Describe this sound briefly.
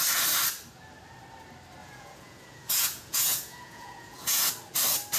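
Aerosol cleaner sprayed through a straw nozzle onto a throttle body to strip off carbon, hissing in many separate bursts.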